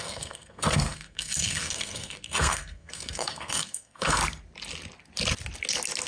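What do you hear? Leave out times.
Slime being worked by hand: a busy run of crackling and squelching pops.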